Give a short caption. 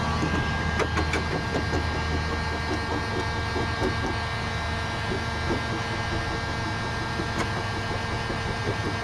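A 1500-watt electric heat gun running steadily, its fan blowing a steady whine of hot air over vinyl decals on car paint.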